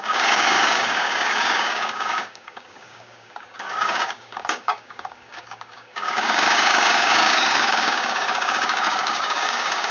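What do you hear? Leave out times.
A Usha Wonder Stitch electric sewing machine stitching in three short runs.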